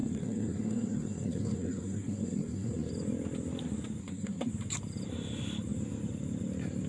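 Night-time waterside ambience: a steady low chorus-like drone, a steady high insect whine above it, and a few short high chirps. A couple of faint clicks come about four and a half seconds in.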